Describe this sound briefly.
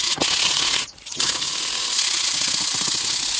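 Sandpaper rubbed by hand over a wooden clock dial, a scratchy rasp in repeated strokes with brief pauses.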